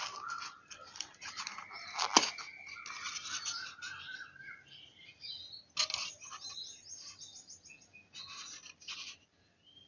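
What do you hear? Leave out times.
Thermocol foam cup being cut and handled with scissors: scattered sharp clicks and snips.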